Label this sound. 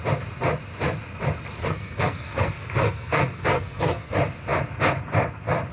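steam locomotive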